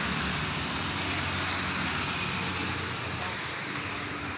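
Steady road traffic noise from passing vehicles, with a low engine hum underneath.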